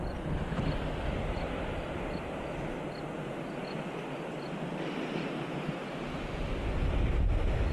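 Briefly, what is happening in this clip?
Wind buffeting the microphone over a steady outdoor hiss.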